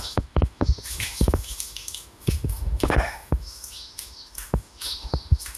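Irregular sharp taps and small wet splashes: a freshly hosed sheep's hooves stepping on wet concrete, with water dripping.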